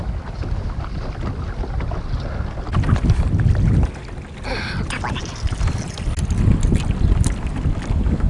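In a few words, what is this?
wind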